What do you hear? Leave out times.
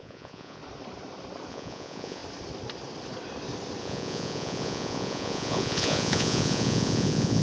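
Sea waves breaking on a shingle storm beach.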